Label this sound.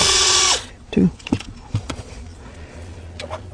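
power tool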